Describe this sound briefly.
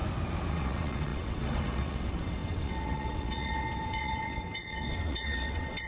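Diesel-electric locomotive running with a steady low engine rumble.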